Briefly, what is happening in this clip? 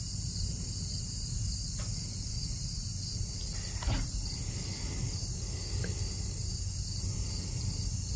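Insects chirping in a steady high pulsing chorus over a low rumble, with scattered faint clicks and taps as a wooden stick works epoxy in a plastic cup and dabs it onto an aluminum canoe hull.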